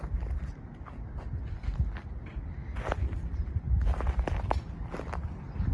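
Footsteps on dry fallen leaves and wood-chip mulch, each step giving a few crackling crunches, more of them and louder in the second half.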